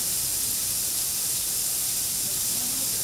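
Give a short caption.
Beef steak sizzling on a hot flat iron teppanyaki griddle: a steady, even hiss.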